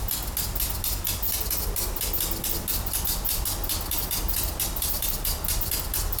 Buckingham 5 Train @ Charlottesville Station - Buckingham 5 train @ Buckingham Branch Charlottesville Station, train sound recorded from distance